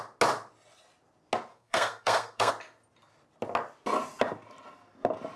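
Wooden mallet knocking a freshly glued stool rail fully home into its joints: about ten sharp wooden knocks, in quick runs of three and four with short pauses between.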